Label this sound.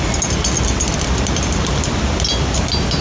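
frying oil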